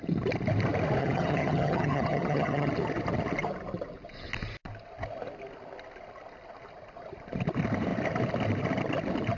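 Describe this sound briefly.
Scuba diver breathing through a regulator underwater.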